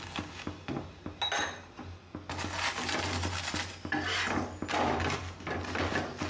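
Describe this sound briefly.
Steel spoon and spatula scraping and clinking on a flat tawa as oil is spread over a thepla frying on it, with several louder scrapes among the light scratching.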